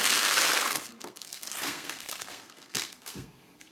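Empty trading-card pack wrappers being crumpled by hand: a loud crinkling burst for about a second, then softer crackles and a single knock just after two and a half seconds in.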